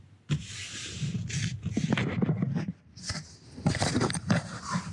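Rubbing and scraping of a wheeled nylon gear bag being shifted on a car's rubber floor mat, with a second spell of rustling and sharp knocks from about three seconds in as a hand grabs at the camera.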